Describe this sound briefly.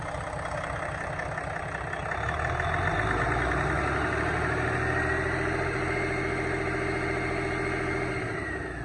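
A 2011 PACCAR MX13 12.9-litre inline-six diesel engine, out of the truck and test-run on a stand, idles steadily.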